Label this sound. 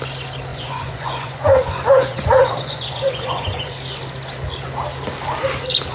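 dog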